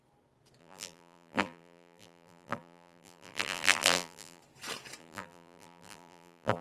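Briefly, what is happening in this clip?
A tarot deck being shuffled by hand.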